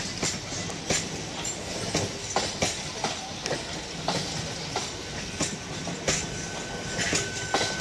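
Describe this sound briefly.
MEMU electric multiple-unit train passing close by, a steady rumble of its coaches with wheels clicking over the rail joints.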